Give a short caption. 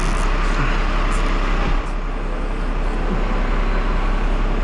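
Truck engine running steadily under load, the kind that drives a truck-mounted hydraulic crane.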